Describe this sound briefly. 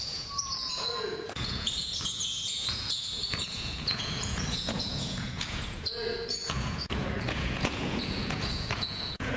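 Live basketball game sounds echoing in a gym: the ball bouncing on the hardwood floor, repeated short knocks, sneakers squeaking, and players' indistinct voices.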